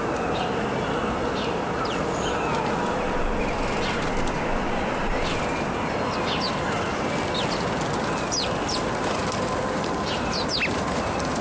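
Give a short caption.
A flock of house sparrows at a seed feeder.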